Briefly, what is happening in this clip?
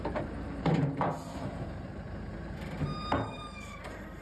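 Compact wheel loader's engine running steadily.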